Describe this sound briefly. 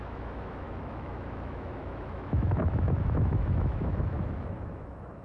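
A steady rushing noise.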